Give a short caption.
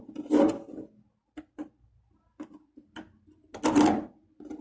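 3D-printed plastic iris box being handled, its printed parts knocking and scraping in irregular bursts.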